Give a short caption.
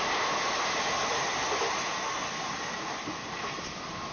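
Two trains running side by side at about 95–100 km/h.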